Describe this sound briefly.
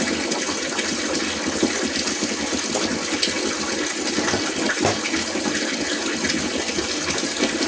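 Steady running water from a tap.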